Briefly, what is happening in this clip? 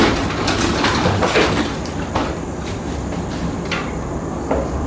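Someone moving about out of view.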